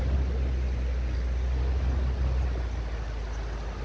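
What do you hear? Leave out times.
Maruti Suzuki Gypsy driving off-road.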